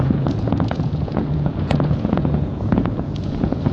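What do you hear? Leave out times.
Fireworks going off without a break.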